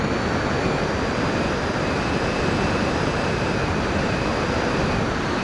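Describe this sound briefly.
An FPV model aircraft's motor and propeller whining steadily, heard through its onboard camera's microphone under heavy wind rush.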